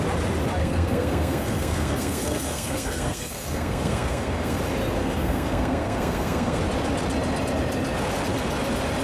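Freight cars, autoracks and covered hoppers, rolling past close by: a steady loud rumble and clatter of steel wheels on the rails, with a faint wheel squeal at times.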